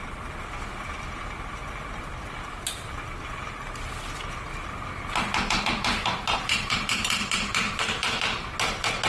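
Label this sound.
hand tools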